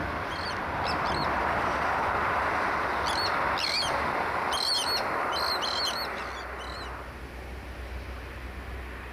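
Steady rush of wind noise, with a string of short, sharp bird calls over it, loudest about four and five seconds in. The rushing dies down about seven seconds in, leaving a low steady hum.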